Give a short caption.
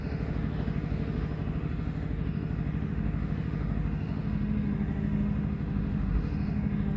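An engine running steadily nearby, a low, even throb with a faint steady hum over it.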